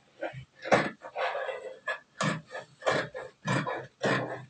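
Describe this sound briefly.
Scissors cutting through folded fabric along a chalk line.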